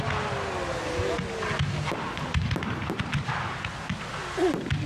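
Fireworks display: aerial shells bursting overhead in a rapid, irregular string of sharp bangs, about fifteen in five seconds.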